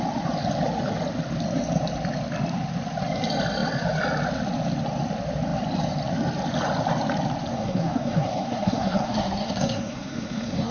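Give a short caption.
Shallow stream running fast over stones: a steady, unbroken rush of water.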